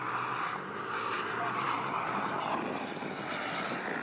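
JetCat 160 model gas turbine of a Skygate Hawk RC jet running in flight: a steady jet roar and rush of exhaust, strongest in the mid range.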